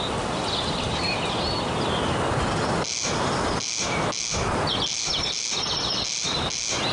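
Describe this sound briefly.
Corncrake giving its rasping, repeated 'crex crex' call.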